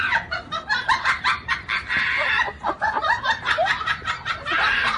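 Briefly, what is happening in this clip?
A person laughing in quick, choppy bursts.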